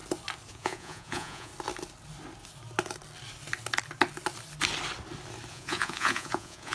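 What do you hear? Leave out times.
Hands squeezing and crumbling packed baking soda that has been left to dry too long and is hard to break apart.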